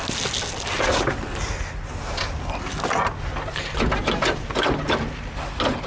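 Mahindra Arjun Novo 605's turbo diesel engine, its fuel pump modified, idling with a steady low hum. Several short clunks and knocks sound over it at intervals.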